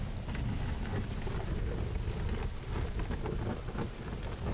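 Plastic crawlspace vapor barrier crinkling and scuffing under a worker crawling across it, many small irregular crackles over a steady low rumble.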